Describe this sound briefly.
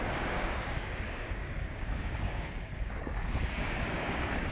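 Small sea waves breaking and washing up a sandy shore.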